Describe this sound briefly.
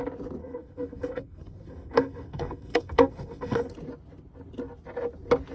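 Steady clicking, knocking and rubbing from hands working on car interior trim and seatbelt hardware, with a low hum that comes and goes.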